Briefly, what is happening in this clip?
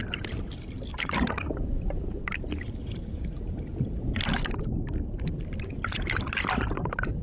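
Underwater ambience from a film soundtrack.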